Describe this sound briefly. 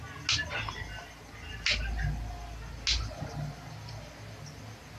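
Fresh green chilli stems snapped off by hand, four short crisp snaps spaced out.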